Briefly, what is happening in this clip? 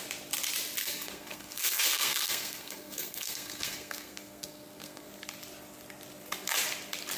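Bubble wrap and plastic packaging crinkling and rustling in irregular bursts as a parcel is cut open with scissors and unwrapped by hand.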